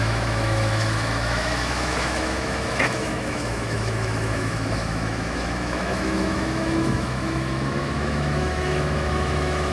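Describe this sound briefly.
Manitou MT1440 telehandler's diesel engine running as the machine drives.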